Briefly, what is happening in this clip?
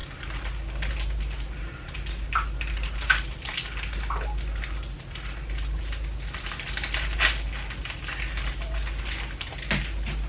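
A box of wafer cookies being struggled open by hand: irregular crinkling, tearing and crackling of the packaging that keeps going, over a steady low hum.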